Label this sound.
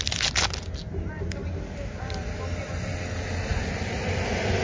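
card pack wrapper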